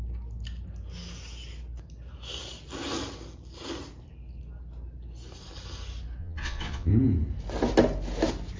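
A person slurping jjamppong noodles from a bowl in several noisy pulls a second or two apart. A short voiced sound comes near the end and is the loudest moment.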